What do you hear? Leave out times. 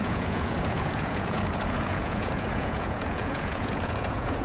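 OO gauge model train (a Bachmann S&D 7F 2-8-0 steam locomotive hauling a rake of coaches) running along the track: a steady rolling rumble with many small clicks from the wheels on the rails. It fades gradually as the train moves away.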